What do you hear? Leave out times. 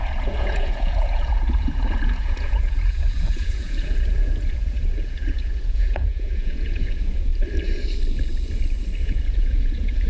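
Underwater ambience from a camera housing.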